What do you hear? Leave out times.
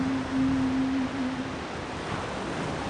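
Surf washing up a sandy beach, a steady rush of water.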